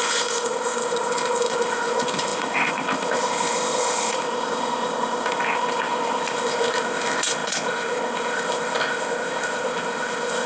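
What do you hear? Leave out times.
Chef's knife cutting bell peppers on a plastic cutting board.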